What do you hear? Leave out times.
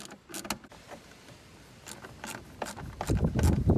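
Light metal clicks and rattles of a 7/32 nut driver working on the small screws of a blower motor housing.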